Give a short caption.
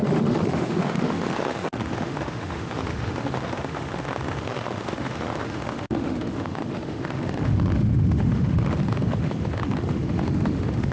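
Heavy rain pouring onto a flooded street and pooled water, a dense steady hiss full of fine pattering.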